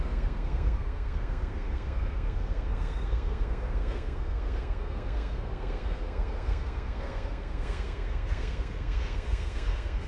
Märkisches Ufer, Mitte, Berlin, Germany - trains
across the river Spree there is a beautiful train tracks curve, trains groan area, cargo train
Sonopoetic paths Berlin
September 2015